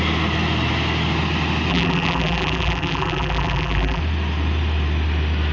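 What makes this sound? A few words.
truck engine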